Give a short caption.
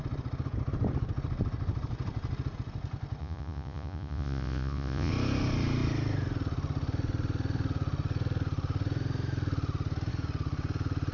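Royal Enfield motorcycle's single-cylinder engine and exhaust, heard from the bike while riding, with a steady dense thump.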